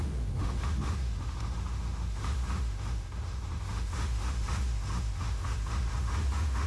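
Engine of a Thai long-tail canal boat running steadily under way, heard from aboard, with a fast, even pulsing.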